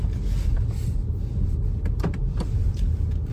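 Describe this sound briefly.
Low, steady rumble of engine and tyre noise heard inside the cabin of a slowly moving car, with a few faint clicks and knocks now and then.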